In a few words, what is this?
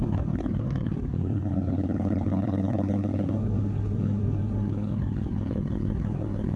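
motorcycle engine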